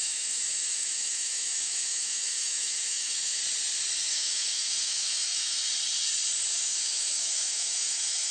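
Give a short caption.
Residual CO2 venting through the bleed valve of a StepX-3000 CO2 compressor and extraction machine.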